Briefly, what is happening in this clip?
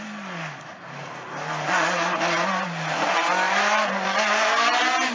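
A race car's engine approaching through a slalom course.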